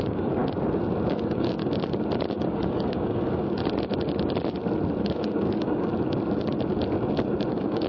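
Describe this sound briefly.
Steady wind and road noise from a road bicycle being ridden, with many small sharp clicks and rattles scattered throughout.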